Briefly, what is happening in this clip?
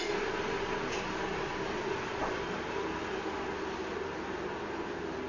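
A few knocks.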